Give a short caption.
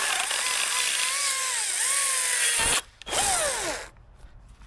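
Two-stroke chainsaw cutting wood at full throttle, its pitch dipping and recovering under load.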